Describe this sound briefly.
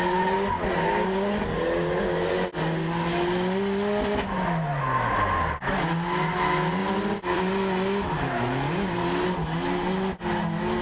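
Drift car's engine heard from inside the cabin, held high in the revs and revving up and down through a drifting lap.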